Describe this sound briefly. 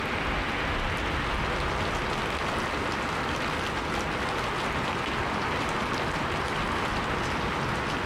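Calm, steady rain: an even, soft hiss of rainfall with faint scattered drop ticks.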